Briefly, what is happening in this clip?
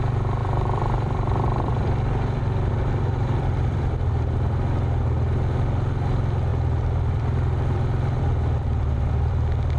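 Off-road vehicle engine and drivetrain running steadily at low trail speed, a low continuous drone that shifts a little in pitch now and then.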